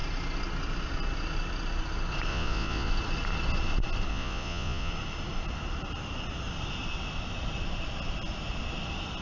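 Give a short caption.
Airport apron noise.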